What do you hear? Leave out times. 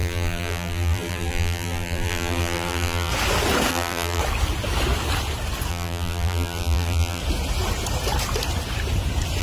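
Small sea waves washing and lapping over shoreline rocks.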